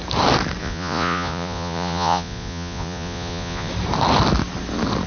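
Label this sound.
body movement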